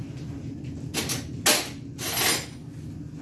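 Kitchen handling sounds as a spoon is fetched: a short scrape, a sharp knock just before one and a half seconds in, then a brief rustle, over a steady low hum.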